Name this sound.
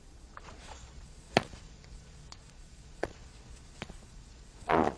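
car door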